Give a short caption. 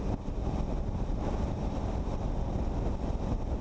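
Steady wind rush and road noise buffeting an exposed camera microphone on a vehicle at highway speed.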